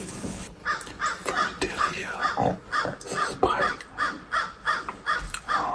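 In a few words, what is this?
crow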